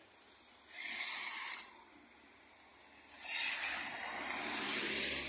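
Tyres hissing on a wet road as vehicles pass: a short swish about half a second in, then a longer, louder one with a low rumble that swells and fades over the last three seconds.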